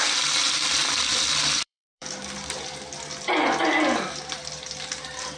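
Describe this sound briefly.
Fish steaks frying in hot oil in a wok, sizzling steadily, with a spatula scraping and turning them.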